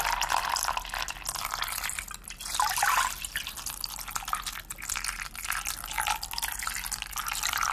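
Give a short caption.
Water poured and running over cooked tapioca pearls in a wire-mesh strainer over a glass bowl, with dripping and trickling as the rinsed pearls drain.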